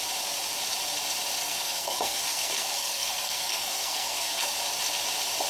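Atomic stovetop espresso machine hissing steadily on the hob, with a few faint pops, as it comes to pressure and pushes the coffee through. This change in its sound is the cue to start steaming the milk.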